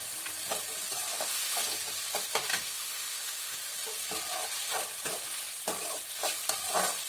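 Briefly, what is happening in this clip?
Chopped tomatoes, onions and green chillies sizzling in hot oil in a metal kadai. A steel spoon stirs them, scraping and clicking irregularly against the pan.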